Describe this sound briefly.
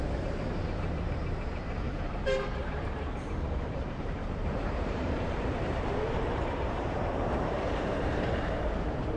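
Steady road traffic on a busy city street.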